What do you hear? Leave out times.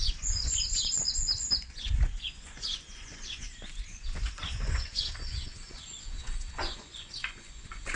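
A songbird singing.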